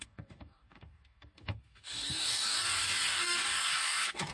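Cordless drill-driver driving out a mounting screw on an old boat exhaust blower's housing: a few light clicks as the bit is seated, then the motor spins up and runs steadily for about two seconds before stopping suddenly.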